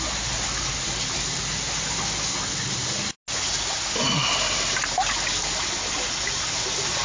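Water trickling steadily, with a short gap about three seconds in, a brief louder sound about a second later and a couple of sharp clicks just after.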